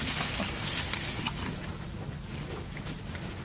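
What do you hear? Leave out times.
Dry leaves crackling and rustling as macaques move about on leaf litter, in many short, irregular clicks. A steady high hiss runs underneath.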